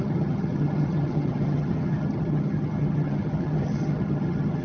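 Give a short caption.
Steady jet cabin noise inside a Boeing 777-300ER climbing after takeoff, heard from a window seat beside the GE90 engine: a loud, even, low-pitched rush of engine and airflow.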